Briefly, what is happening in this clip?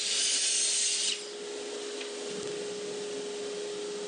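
DeWalt miter saw cutting through plywood.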